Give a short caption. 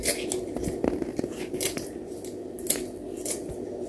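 Kitchen scissors snipping green onion leaves into short pieces.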